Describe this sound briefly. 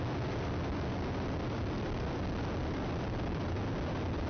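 Long March 2C rocket lifting off, its four-engine first stage giving a continuous deep roar that holds steady and loud as the rocket climbs away.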